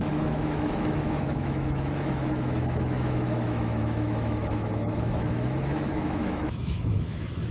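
Infantry fighting vehicle (BMP) running under way, heard from a camera mounted on its own hull: a steady, loud engine drone with a low hum that drops slightly in pitch about one and a half seconds in. Near the end the sound cuts off abruptly and gives way to a more distant rumble.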